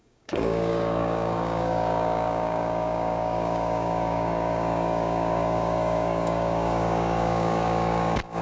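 Small 1.5 hp, 2-gallon Wood River electric air compressor starting up about half a second in and running steadily, building tank pressure with an even mechanical hum. The sound cuts off suddenly near the end.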